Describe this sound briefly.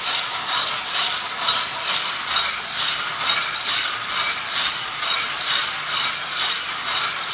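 Coffee beans tumbling and rattling inside an Aubercraft hand-cranked stainless mesh drum roaster as it is turned over a gas flame, a dense steady patter of small ticks over a steady hiss.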